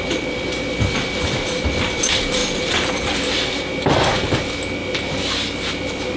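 A few light knocks and steps, then a single loud thump about three and a half seconds in as a packed rolling suitcase is set down upright.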